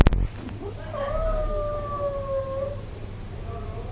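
A loud burst of sharp clicks right at the start, then a domestic cat giving one long, drawn-out meow that sags slightly in pitch and fades out about three seconds in.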